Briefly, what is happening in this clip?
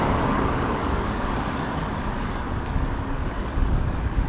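Cars passing along a street, three of them, each a swell of tyre and engine noise that rises and fades.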